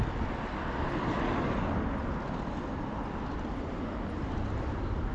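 Steady city street traffic noise heard from a moving bicycle, with a low rumble of wind on the microphone. The traffic swells slightly about a second in as vehicles pass.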